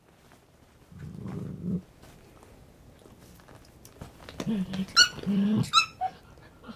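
Shiba Inu mother dog growling low at puppies to warn them off the dental chew she is holding: one short growl, then a longer one a few seconds later, broken by two sharp, high yelps.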